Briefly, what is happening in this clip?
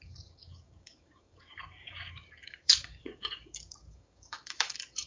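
A person eating fried chicken by hand close to the microphone.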